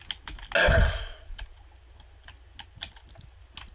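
Computer keyboard typing in quick, irregular keystrokes. A loud, short throat noise comes about a second in.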